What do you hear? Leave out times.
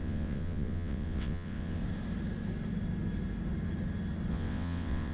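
Strong wind buffeting the microphone on the deck of a sailing yacht beating to windward into a gale, heard as a steady low rumble.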